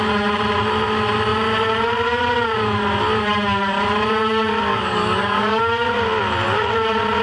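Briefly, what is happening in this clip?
FPV quadcopter's brushless motors and propellers whining, recorded on board, the pitch rising and falling over and over as the throttle changes.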